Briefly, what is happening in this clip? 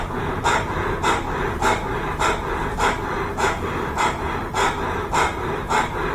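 Kundalini yoga breath of fire.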